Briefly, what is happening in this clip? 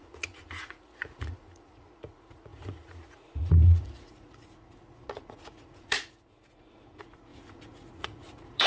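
Milwaukee M12 CH SDS hammer drill, its piston freshly greased and fitted with a new O-ring, test-run with no bit in a string of short trigger pulls.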